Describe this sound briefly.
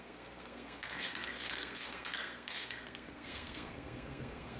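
Aerosol spray-paint cans hissing in many short bursts.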